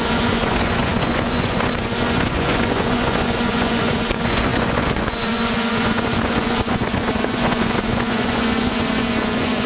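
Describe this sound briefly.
Quadcopter drone's motors and propellers running steadily in flight: a constant hum with a thin high whine over a wash of rotor noise.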